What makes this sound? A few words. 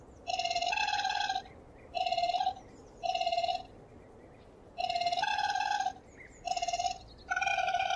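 raccoon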